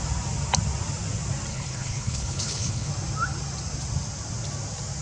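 Outdoor background sound: a steady low rumble under a continuous high insect drone, with one sharp click about half a second in and a single brief chirp near the middle.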